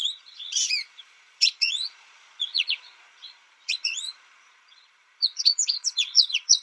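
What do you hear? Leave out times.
American goldfinch singing: quick, high twittering chirps strung into long phrases, with short pauses between them.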